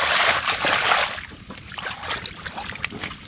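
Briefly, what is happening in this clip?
Shallow muddy water sloshing and splashing as a pot full of live catfish is handled in it.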